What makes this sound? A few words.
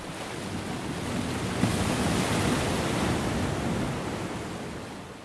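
ocean waves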